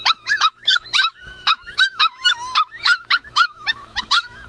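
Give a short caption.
Two-month-old Tibetan Spaniel puppies yipping and whining.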